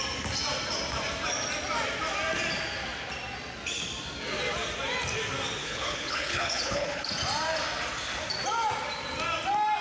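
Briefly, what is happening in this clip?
Basketball being dribbled on a hardwood gym floor, with sharp bounces and short sneaker squeaks during play, and players and spectators calling out in a large echoing gym.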